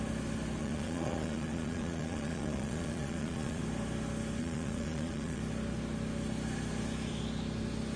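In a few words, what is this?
power tool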